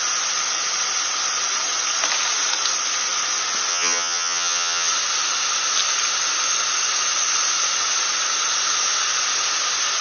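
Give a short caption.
Steady hiss from shrimp being cooked and handled in water.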